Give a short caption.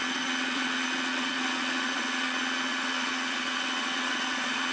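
Electric kitchen blender running steadily at high speed, grinding chickpeas, garlic and lemon water into hummus paste.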